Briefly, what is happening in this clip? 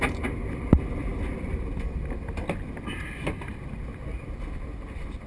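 Steady wash of wind and water around an open fishing boat.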